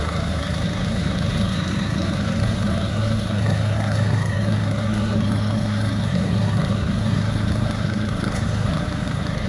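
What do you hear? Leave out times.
Onboard diesel generator of a hybrid six-wheeled unmanned ground vehicle running steadily at a constant speed, charging the vehicle's battery.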